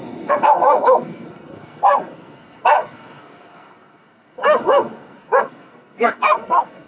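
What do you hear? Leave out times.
Dogs barking and yipping in short separate barks.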